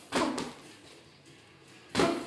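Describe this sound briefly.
Boxing gloves smacking as punches land in sparring.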